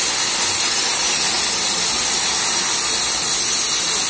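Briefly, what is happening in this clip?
Grain pouring through a metal chute into a sack, a steady hissing rush.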